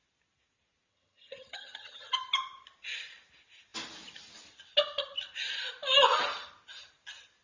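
People laughing in short, broken bursts, starting about one and a half seconds in after a near-silent start.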